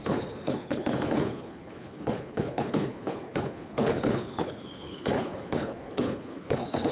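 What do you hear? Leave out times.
Fireworks going off in rapid, continuous bangs and crackles, many bursts overlapping.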